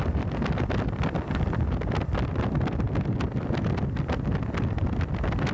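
Heavy wind buffeting on the microphone of a camera mounted on a moving Yamaha motorcycle. It is a dense low rumble broken by irregular crackles, with the motorcycle's engine and road noise running underneath.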